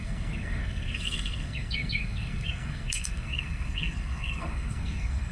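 Two sharp clicks close together about three seconds in: the magnetic charging cable snapping onto the tail of an Olight H2R Nova torch. Faint birdsong of short repeated chirps behind.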